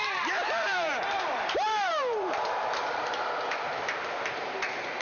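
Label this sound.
basketball game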